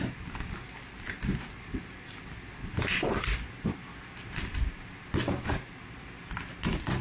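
Stiff cardboard flashcards handled and flipped, giving a series of short knocks and scrapes, the loudest pair about three seconds in.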